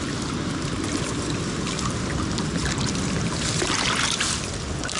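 Steady low rush of flowing river water mixed with wind on the microphone, with a single sharp click nearly four seconds in.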